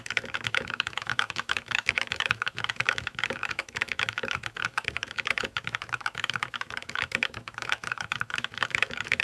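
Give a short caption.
Fast, continuous typing on mechanical keyboards.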